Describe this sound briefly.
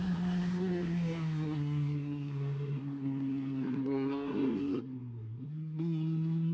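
BMW E30 rally car engine held at high revs at full speed.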